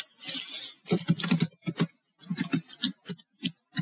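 Computer keyboard being typed on: quick runs of keystrokes with short pauses between them.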